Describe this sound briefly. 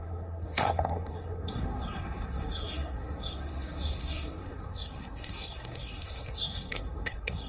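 Small birds chirping intermittently in the background.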